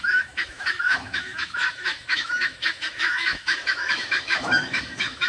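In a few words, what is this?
poultry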